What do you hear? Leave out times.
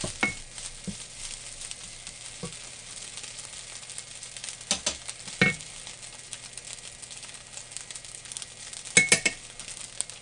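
Fried rice sizzling in a frying pan while a wooden spatula stirs and turns it, with scattered knocks and scrapes of the spatula against the pan.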